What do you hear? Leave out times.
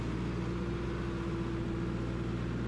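Deutz tractor engine running steadily while it drives a feeder wagon's mixer, which is discharging silage from its side chute.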